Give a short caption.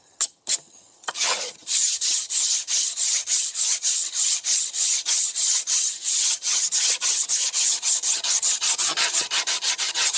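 Sandpaper on a hand sanding block rubbed in quick back-and-forth strokes along the freshly sawn edge of a wooden board, smoothing it free of splinters. The strokes come in long runs with several short pauses between them.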